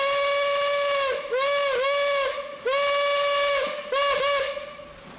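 Steam whistle of DB class 23 locomotive 23 023 sounding a series of blasts on one pitch: a long blast ending about a second in, two short toots, a blast of about a second, then three quick toots near the end, the pitch sagging as each blast starts and stops.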